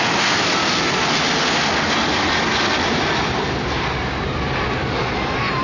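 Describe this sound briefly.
Swiss Boeing 777-300ER's twin GE90-115B turbofans at takeoff thrust during the takeoff and climb-out: steady, loud jet noise with a faint whine riding on top.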